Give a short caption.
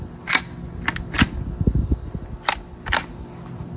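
Sharp metallic clicks and clacks from a Ruger American Gen II bolt-action rifle being loaded by hand: the magazine going in and the bolt being worked. About seven clicks in irregular succession.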